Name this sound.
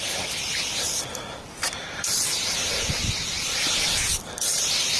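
spray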